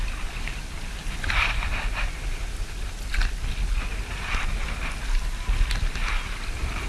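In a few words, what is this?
canoe paddle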